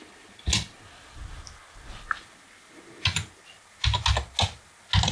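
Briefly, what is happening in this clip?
Computer keyboard being typed in short bursts of keystrokes with pauses between them.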